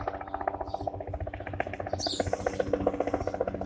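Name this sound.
helicopter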